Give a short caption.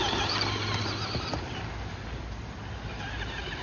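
Electric Traxxas Slash 2WD RC truck driving around a dirt track, its motor whine rising and falling and its tyres scuffing the dirt.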